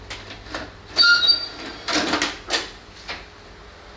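Videotape deck's tape transport mechanism working: a run of mechanical clicks and clunks, with a short squeak about half a second in, the loudest moment.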